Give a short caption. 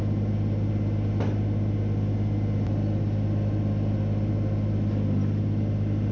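Kubota BX23S compact tractor's three-cylinder diesel engine started: the starter cranks briefly.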